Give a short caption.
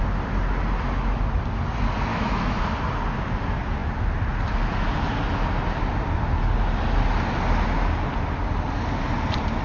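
Road traffic.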